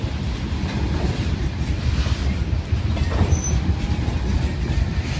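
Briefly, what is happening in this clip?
Freight train cars rolling past at close range: a steady heavy rumble of steel wheels on the rails, with scattered clicks and clanks as the wheels and couplers pass.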